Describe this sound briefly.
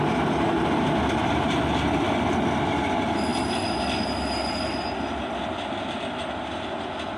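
Twin WAG-7 electric locomotives running light past the listener: the wheels rumble and clatter on the rails under the locomotives' steady hum.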